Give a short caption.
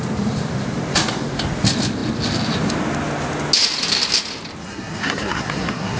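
Stunt scooter rolling on a concrete skatepark ramp, its wheels giving a low rolling hum broken by a string of sharp clacks and knocks from the wheels and deck striking the concrete.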